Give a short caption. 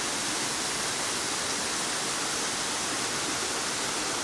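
Waterfall pouring into a rock pool.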